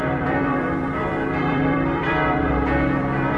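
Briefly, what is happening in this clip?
Church bells of a five-bell peal, tuned D♭, E♭, G♭, A♭ and B♭, swinging together in full ring. Their strokes overlap in a dense, continuous stream, each one ringing on.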